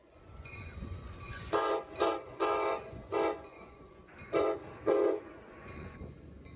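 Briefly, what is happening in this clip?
Passenger train horns sounded in a long string of blasts, a railfan horn show, from several trains in turn.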